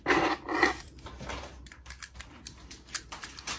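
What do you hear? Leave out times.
Plastic Mercedes-Benz key fob being handled and reassembled.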